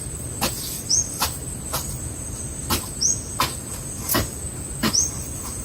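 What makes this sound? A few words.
hoe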